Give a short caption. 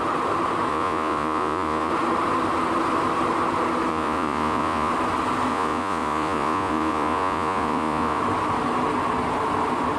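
Inside a Montreal Metro Azur rubber-tyred metro train running at steady speed: a constant rumble with a steady hum of several pitches held throughout.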